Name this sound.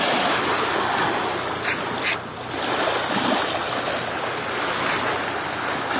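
waves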